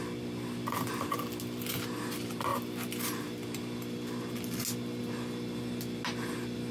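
A metal knife and spoon clinking and scraping against a nonstick frying pan while a cake is cut and a slice is lifted out: a handful of sharp clicks, the loudest about four and a half seconds in. A steady low hum runs underneath.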